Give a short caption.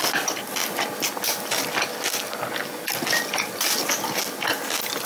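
Close-up eating sounds of two people chewing and biting, with irregular clicks of chopsticks against plates and bowls.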